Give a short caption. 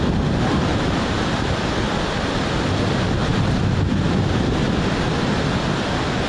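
Storm wind buffeting a small camera's microphone: a steady rushing noise, heaviest in the low end.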